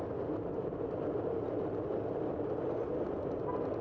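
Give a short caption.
Steady rushing noise of riding a bicycle along a city street: wind and tyre noise.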